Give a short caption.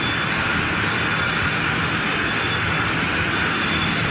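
Steady running noise of a spiral boiling machine, its perforated stainless spiral screws turning through hot water. It is an even, unchanging hiss with a faint high whine.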